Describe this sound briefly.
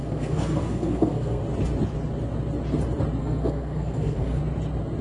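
Regional train running between stations, heard from inside: a steady rumble of wheels on track under a constant low drone, with a few faint knocks.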